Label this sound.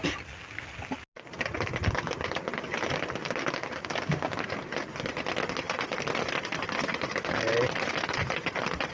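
rain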